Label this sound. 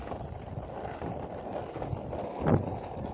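skateboard wheels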